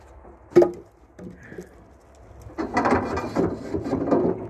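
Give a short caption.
Beech logs being handled in a metal trailer.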